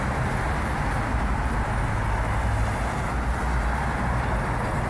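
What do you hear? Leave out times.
Steady road traffic noise from cars and buses on a wide multi-lane city road, a continuous rumble and hiss with no single event standing out.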